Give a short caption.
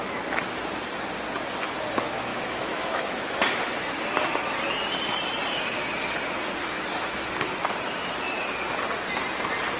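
Steady outdoor background noise with scattered light clicks and taps from a set of push-ups on wooden gymnastic rings and their straps.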